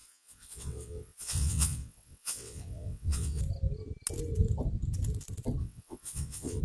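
Irregular sharp clicks and ticks from a spinning reel and ultralight rod being worked to retrieve a topwater pencil lure, starting about half a second in, over a low rumble.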